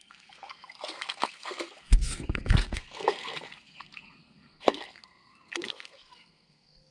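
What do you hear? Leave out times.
A small crappie splashing and thrashing at the water's surface as it is reeled in to the kayak, in a string of separate short splashes.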